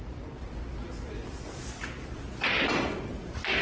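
Snooker balls knocking on the table, with two loud sharp knocks near the end as the object ball strikes the pocket jaws and stays out.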